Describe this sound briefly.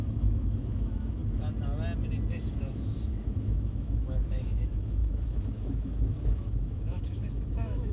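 Car cabin noise while driving: a loud, steady low rumble of road and engine noise inside the moving car.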